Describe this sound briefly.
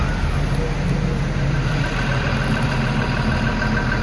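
Steady city street traffic: car, van and bus engines running along the street.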